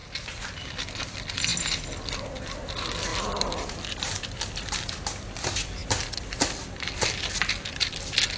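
Cats crunching dry kibble from a plate: irregular crisp crunches and clicks, with a louder noise at the very start that fades over the first couple of seconds.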